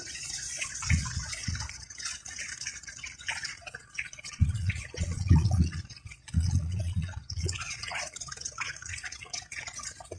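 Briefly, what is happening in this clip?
Water from a river pump pouring steadily through a homemade highbanker sluice box.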